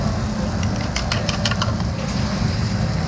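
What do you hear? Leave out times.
Okonomiyaki frying on a flat steel griddle, with a metal spatula clicking and scraping against the griddle now and then, over a steady low rumble.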